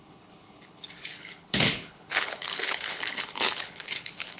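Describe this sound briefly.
Small zip-lock plastic bag crinkling and rustling in the hands as it is picked out of the box and opened.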